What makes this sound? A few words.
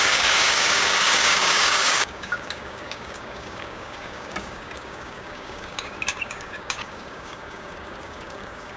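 frying pan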